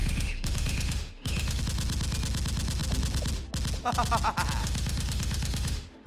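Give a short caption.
Rapid automatic gunfire in long bursts.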